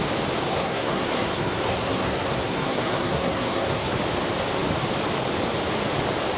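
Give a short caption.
Steady rush of water, an even roar with no breaks.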